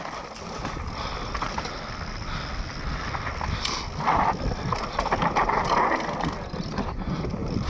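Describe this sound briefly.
Mountain bike ridden fast down a dirt trail: tyres rolling over dirt and roots, with the bike's chain and frame rattling and knocking many times, and wind on the microphone.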